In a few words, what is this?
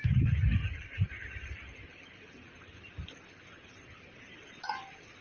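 sizzling wok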